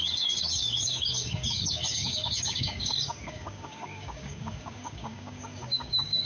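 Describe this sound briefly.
Small birds chirping in quick sweeping notes over lower clucking from chickens.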